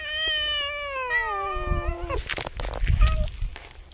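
A cat meowing: one long, drawn-out meow that falls in pitch over about two seconds, a short chirp-like call about two and a half seconds in, then another meow starting near the end.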